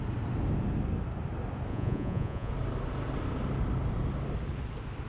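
Road traffic noise with a steady engine hum, as vehicles and motorcycles run along a busy road.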